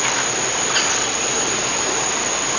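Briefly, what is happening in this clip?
A steady chorus of insects: one continuous high-pitched trill that holds unchanged throughout.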